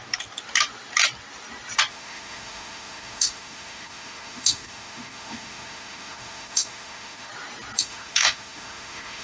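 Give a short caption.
Computer mouse button clicks.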